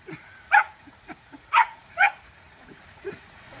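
Australian Labradoodle puppy giving three short, high yips: she wants to get into the pool but is hesitant.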